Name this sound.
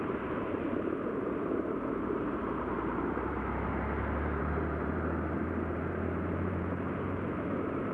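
bus engine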